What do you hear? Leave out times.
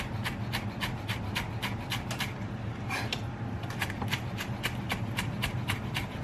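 Chef's knife chopping green onions on a wooden cutting board.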